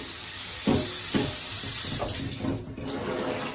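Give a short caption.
A plastic bag being handled, with a few sharp clicks and knocks.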